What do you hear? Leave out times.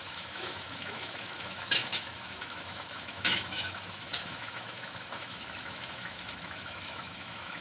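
Food cooking in a pot, a steady sizzling and bubbling hiss.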